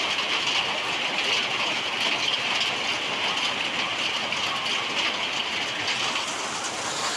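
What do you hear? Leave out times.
Torrential rain with hail falling, a steady dense hiss and patter of countless impacts.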